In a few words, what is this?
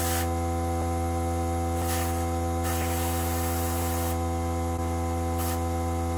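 hum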